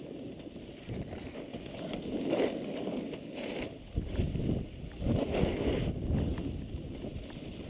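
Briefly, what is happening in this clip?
Wind buffeting the camera microphone while riding a snowboard downhill, with the board's edge scraping over snow in repeated surges as it turns.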